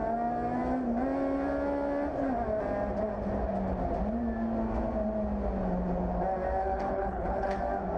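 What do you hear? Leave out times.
EP3 Honda Civic Type R race car's four-cylinder engine running hard at high revs. Its pitch climbs slowly and drops sharply several times, at gear changes or lifts. Another Civic racing close by also adds engine noise.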